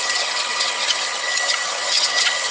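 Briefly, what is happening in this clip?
Ceiling fan parts being handled and fitted together: irregular clicks, taps and light rattles of metal and plastic pieces.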